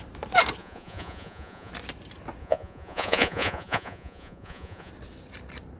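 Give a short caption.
A sheet of vellum being handled and positioned on a plastic paper trimmer: light rustles and clicks, with four short scraping swishes spread through.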